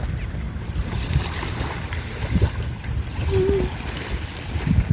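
Wind rumbling on the microphone over small waves lapping at the sand of a calm bay, with a few louder low buffets near the end.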